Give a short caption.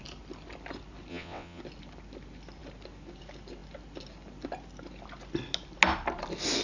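Close-up eating sounds: chewing and wet mouth smacks as amala with ogbono soup and meat is eaten by hand, in scattered short clicks.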